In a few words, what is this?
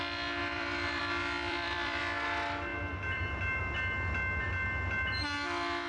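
train horn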